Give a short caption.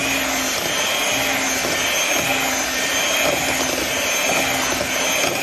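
Electric hand mixer running at a steady speed, its two beaters churning a thick cake batter as the flour is worked in.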